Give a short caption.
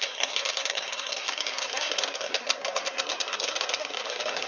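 Two-stroke drag-racing quad engines with expansion chambers, revving repeatedly with the pitch rising and falling.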